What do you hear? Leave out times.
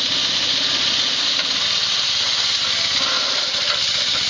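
Small engine of a homemade go-kart running steadily, with a fast low rhythmic beat.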